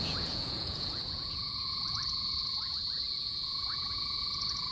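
Frogs and insects calling together. A steady high insect trill runs throughout. About a second in, a lower frog trill joins, along with a string of short rising chirps.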